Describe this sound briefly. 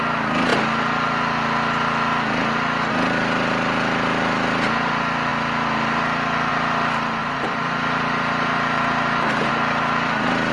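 The engine driving a 37-ton hydraulic log splitter runs steadily, its note changing several times as the ram comes under load pushing ash rounds through the six-way wedge. A couple of sharp cracks come from the wood splitting.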